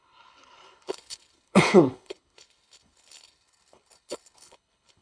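A man clears his throat once, about two seconds in: a short voiced sound that falls in pitch. It follows a faint breath in an otherwise quiet room.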